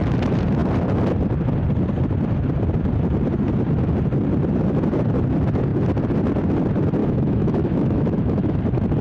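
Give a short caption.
Steady wind buffeting on a phone microphone in a vehicle moving at motorway speed, with road noise underneath, loud enough to nearly overload the recording.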